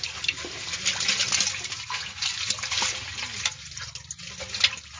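Live eel-like fish wriggling in a container of muddy water, making a steady wet splashing and squelching with many small clicks that eases off near the end.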